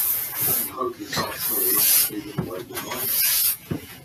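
A man going down a carpeted indoor staircase: three hissing rushes about a second apart, with soft footfalls between.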